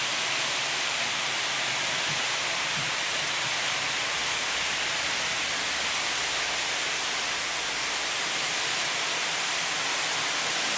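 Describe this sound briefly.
Märklin model trains rolling round their track, a steady rushing hiss of many wheels on the rails that does not change.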